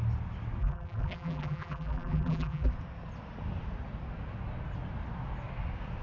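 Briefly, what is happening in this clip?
Outdoor ambience carried by a steady low rumble.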